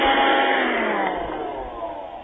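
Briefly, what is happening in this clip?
Telephone-line noise on a call that has been put on hold: a steady hiss with a held whistle-like tone.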